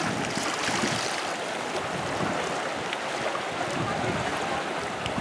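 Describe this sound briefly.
Sea surf washing in steady rushes around basalt rocks along the shore.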